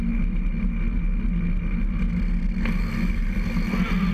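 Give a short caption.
Recumbent trike rolling steadily along a concrete trail: continuous tyre and drivetrain noise with a low rumble and a steady hum.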